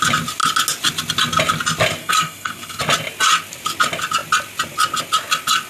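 A utensil's edge chopping fried egg into small pieces on a flat pan: quick, irregular taps and scrapes against the pan surface, several a second.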